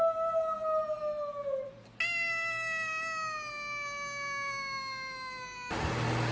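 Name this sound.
cat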